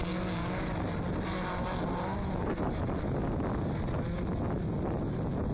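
Several autocross race cars running on a dirt circuit, engines revving, the pitch rising and falling.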